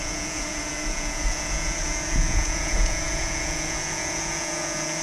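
DJI Mini 2 drone flying close by, its small propellers giving a steady high-pitched whine. Low rumbling buffets come in during the first three seconds.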